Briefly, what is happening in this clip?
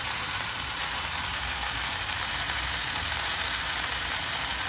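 Shredded potato and radish frying in a hot oiled wok.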